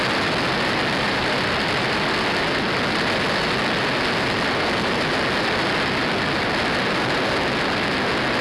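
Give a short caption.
Radio-control DC-6B scale model's engines and propellers in flight, picked up by the onboard camera: a steady dense drone with wind rush and a faint steady whine, loud enough to overload the recording.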